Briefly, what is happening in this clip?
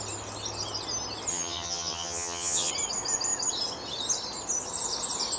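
Dawn chorus of many songbirds singing at once, with trills and chirps overlapping throughout, over a steady low background hush.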